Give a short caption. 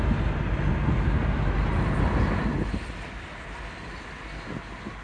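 A car in motion heard from inside the cabin.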